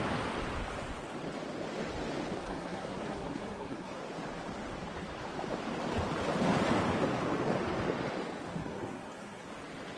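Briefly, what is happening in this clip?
Small sea waves washing in over a rocky shoreline, rising and falling in about five surges.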